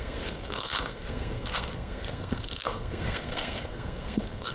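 Potato chips crunching: a few short, sharp crunches about a second apart, with a quick cluster near the end. The crunches are mostly high-pitched, the bright sound that marks a crisp chip.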